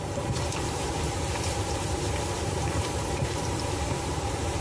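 Nam prik ong chili paste cooking in a pan: a steady hiss with many small crackles and pops, and a couple of light knocks.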